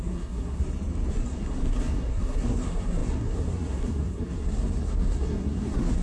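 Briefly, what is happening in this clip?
Tram car running on rails, heard from the driver's cab: a steady low rumble with scattered clicks and knocks.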